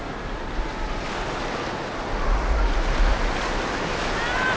Gongliao, New Taipei City - Beach
29 June 2012, 15:28